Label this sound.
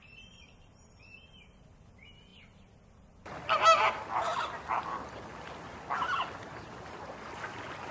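flamingo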